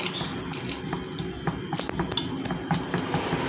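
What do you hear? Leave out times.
A metal fork mashing ripe avocado in a ceramic dish.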